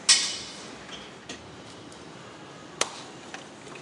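Sharp knocks and clicks of hand work on the car: a loud knock about a third of a second in with a short ring-out, a fainter click around the middle, and another sharp click about three seconds in.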